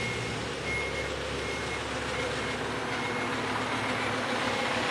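A vehicle's reversing beeper sounding a high, even beep about three times every two seconds, growing fainter, over the steady noise of a running truck engine.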